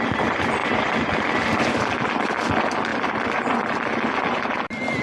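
Mountain bike tyres rolling and crunching over a loose gravel track, with many small crackles from the stones. Near the end it cuts to a smoother rolling hiss on a cracked concrete lane, with a thin steady high tone over it.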